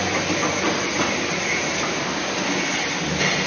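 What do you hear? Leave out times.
Automatic spiral fan guard looping and welding machine running amid other workshop machinery.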